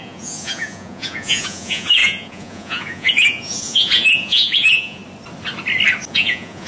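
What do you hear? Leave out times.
Sooty-headed bulbul (kutilang) singing loudly in a steady stream of short whistled phrases.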